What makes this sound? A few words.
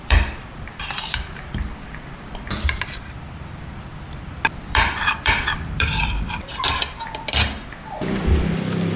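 cutlery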